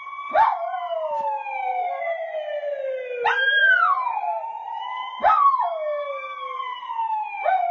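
An emergency-vehicle siren wails in long, slow rising and falling glides while a small white curly-coated dog howls along with it, its short wavering howls breaking in over the siren several times.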